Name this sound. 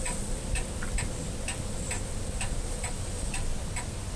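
ticking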